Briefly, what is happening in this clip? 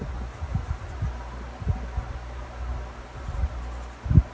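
Pencil scratching on sketchbook paper in short drawing strokes.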